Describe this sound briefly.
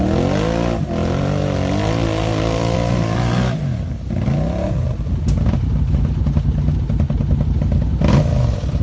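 Arctic Cat 1000cc side-by-side UTV's engine revving hard under load as it climbs a steep muddy gully.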